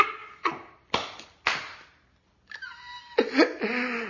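A man laughing hard, slapping a hand down four times about half a second apart, then letting out a long drawn-out laugh near the end.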